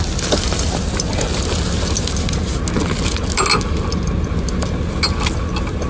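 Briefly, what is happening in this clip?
Steel chain clinking as it is handled and hooked onto a vehicle's rear hitch: a handful of sharp metallic clinks.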